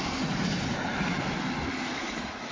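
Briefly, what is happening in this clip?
Intermodal freight train of container wagons passing close at speed, its wheels clattering in a steady rhythm.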